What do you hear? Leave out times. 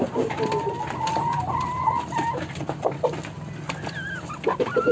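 Desi chickens clucking and calling again and again.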